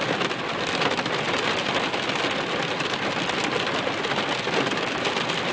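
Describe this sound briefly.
Steady rain falling: an even hiss with faint ticks of separate drops striking a surface.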